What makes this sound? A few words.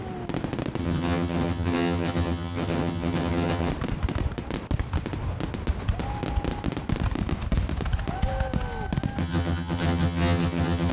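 fireworks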